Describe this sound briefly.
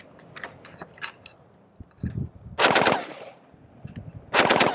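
Original Vietnam-era M60 machine gun in 7.62 NATO firing five short bursts of automatic fire.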